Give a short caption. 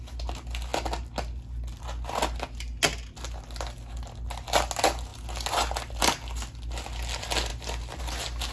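Packaging crinkling and rustling by hand in short, irregular crackles as a small wrapped item is unwrapped.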